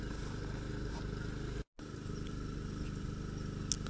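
Steady low background hum and rumble, broken by a brief dropout about two seconds in, with a faint click near the end.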